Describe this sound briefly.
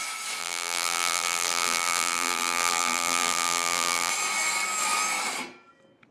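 Handheld circular saw cutting across a sheet of plywood, running steadily under load with a high whine over the noise of the blade in the wood.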